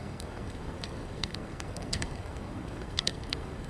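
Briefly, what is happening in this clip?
Wood fire of split logs crackling.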